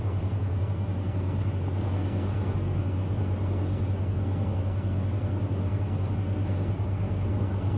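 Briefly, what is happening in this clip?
Steady drone of a single-engine light aircraft's piston engine and propeller, heard inside the cockpit as the plane rolls along the runway after landing.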